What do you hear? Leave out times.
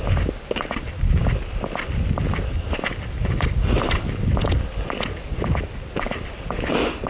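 Footsteps crunching on a gravel dirt road at a steady walking pace.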